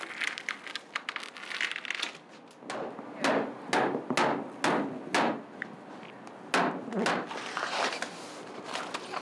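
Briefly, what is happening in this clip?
Dead-blow hammer striking a wooden board held against the form wall, knocking the form loose from a cured epoxy table top.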